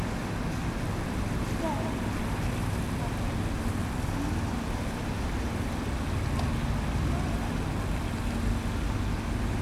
ULICA VITA KRAIGHERJA, Maribor, Slovenia - corners for one minute
one minute for this corner: ULICA VITA KRAIGHERJA 3